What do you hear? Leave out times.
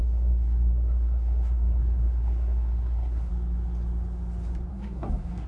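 Hankyu 9000 series electric train running, heard from on board.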